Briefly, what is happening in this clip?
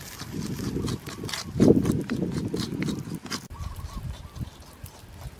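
A wooden stick stirring and scraping coarse salt, chopped chili and garlic in a coconut-shell bowl: gritty crunching with quick clicking taps against the shell.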